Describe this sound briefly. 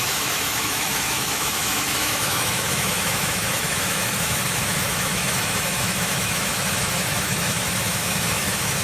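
TAIHO belt-type quartz sand colour sorter running: a steady, dense hiss of machine noise.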